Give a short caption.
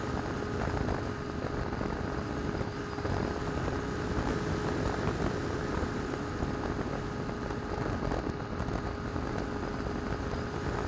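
Bixler 2 RC plane's brushless electric motor and pusher propeller running steadily in flight, a constant whine over a rushing, fluttering noise of air on the onboard camera.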